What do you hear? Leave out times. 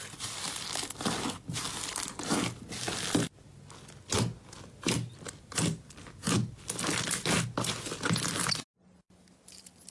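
Bubbly slime being stretched and pulled apart by hand, a dense crackle of popping air bubbles.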